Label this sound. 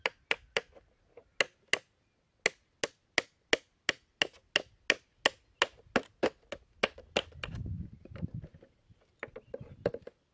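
hatchet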